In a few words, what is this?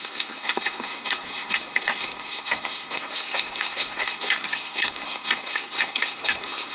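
screwdriver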